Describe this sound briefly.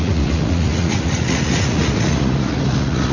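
Double-stack intermodal freight train's well cars rolling past: a steady, loud rumble of steel wheels on rail.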